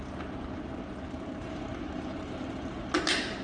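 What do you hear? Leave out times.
Steady hum of a TECOtherm NEO neonatal cooling unit running while water is drawn from a bottle into its mattress circuit.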